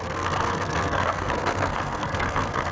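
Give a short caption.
Steady riding noise from a bike-mounted camera: rumble of the tyres and mount vibration, with occasional sharp knocks from bumps.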